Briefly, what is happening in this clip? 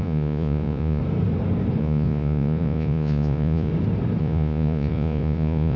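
Steady low drone of an Airbus A320 heard from inside its cabin as the airliner moves slowly on the apron.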